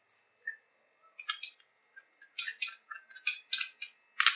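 A metal spoon clinking against glass bowls while spice powder is scooped out and tapped off onto the meat: about a dozen light, ringing clinks, coming closer together in the second half.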